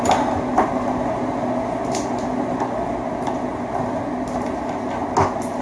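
Handling noise from a length of red electrical wire being worked by gloved hands: a few light clicks and taps, with one sharper knock about five seconds in. A steady low hum runs underneath.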